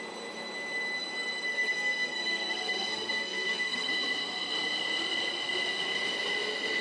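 Southern Class 377 Electrostar electric train pulling away, with a steady high whine and a lower tone climbing steadily in pitch as it gathers speed.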